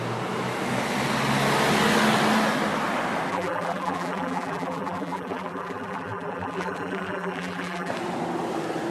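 A car driving past on the road: its tyre and engine noise swells to a peak about two and a half seconds in, then slowly fades.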